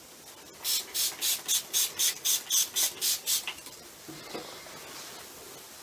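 Hand-held spray bottle squirting water onto a wet watercolour wash: about ten quick hissing sprays, roughly four a second, followed by a couple of soft knocks.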